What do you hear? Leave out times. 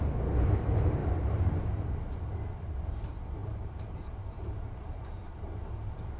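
Marine Liner rapid train running at speed, heard from inside the carriage.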